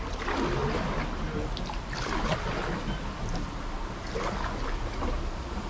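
Canoe paddles dipping and pulling through the water in unhurried strokes, about one every two seconds, with a steady low rumble of wind on the microphone.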